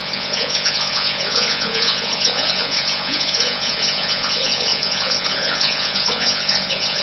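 Water running and splashing steadily in a turtle aquarium, typical of a filter's return flow pouring into the tank.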